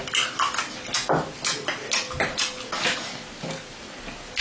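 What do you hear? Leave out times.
Noisy open-mouthed chewing.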